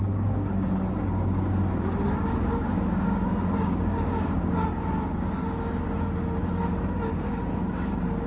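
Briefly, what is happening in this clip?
Zipper TS-22 mower's engine running steadily under way, with small shifts in pitch, on a test run with a newly fitted deck drive belt.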